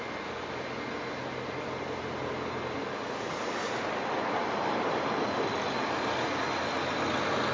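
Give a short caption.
Siemens Charger diesel-electric locomotive of an Amtrak Pacific Surfliner running close by, its engine sound growing steadily louder.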